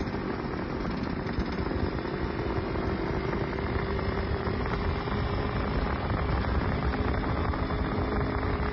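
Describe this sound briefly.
Yamaha RX 100's two-stroke single-cylinder engine running under way as the bike accelerates, its pitch slowly rising and growing louder, mixed with heavy wind and road noise.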